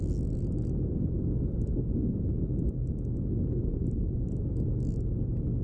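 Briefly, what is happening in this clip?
Fishing boat's engine running steadily with a low rumble.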